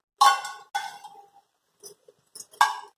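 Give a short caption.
Kitchen utensils clanking against a cooking pan.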